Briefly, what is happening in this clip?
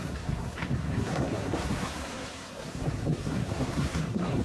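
Wind buffeting the microphone on a sailing yacht under way, with water rushing along the hull in a choppy sea.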